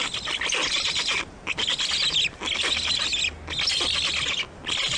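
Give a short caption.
Birds chirping and calling without a break, many short high calls overlapping, with sharper, louder calls now and then.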